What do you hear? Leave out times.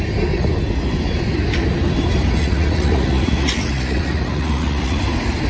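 CSX freight train of covered hopper cars rolling past: a steady low rumble of wheels on the rails.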